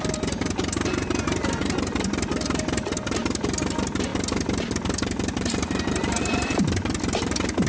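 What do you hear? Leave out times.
A plastic toy jeep converted to remote control, its small electric motor and gears whirring as it drives, with the wheels crackling over loose soil and dry grass.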